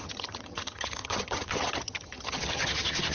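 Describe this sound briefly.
Rustling and crinkling of handled camping gear.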